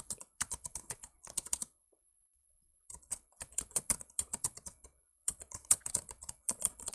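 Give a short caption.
Typing on a computer keyboard.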